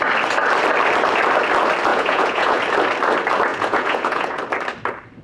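Audience applauding, many hands clapping together; the applause dies away about four and a half seconds in.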